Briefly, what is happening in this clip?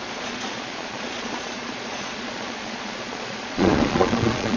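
Heavy rain falling steadily.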